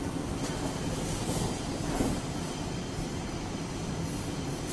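Industrial laundry feeder and flatwork ironer line running steadily, a loud even machine rumble and hum from its vacuum suction and rollers, with a few brief swishes of bed sheets being handled.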